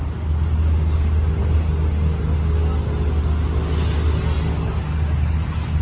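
Steady low rumble of a running vehicle, with a faint hum above it that drops away about four and a half seconds in. A short falling voice-like sound comes near the end.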